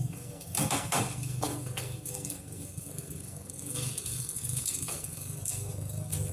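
Electrical wire being worked into the top of a metal breaker panel: scattered clicks and rattles of wire against the sheet-metal box, a quick cluster about half a second in, over a steady low hum.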